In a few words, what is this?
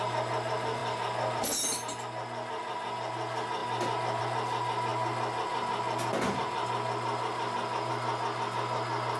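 machine hum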